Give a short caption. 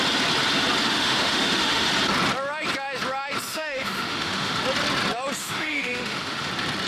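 Motorcycle engines idling and pulling away.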